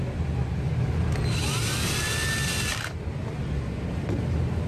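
Cordless drill-driver driving a screw into an angle grinder's gear housing: one run of about a second and a half, the motor whine rising and then holding steady before it stops abruptly. A sharp click follows near the end.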